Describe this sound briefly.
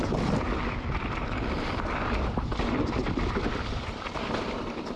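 Wind buffeting the microphone of a GoPro action camera on a moving mountain bike, with tyres rolling over a rocky gravel trail and the bike rattling through irregular knocks.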